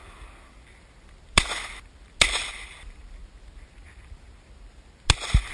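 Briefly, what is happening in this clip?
Four gunshots.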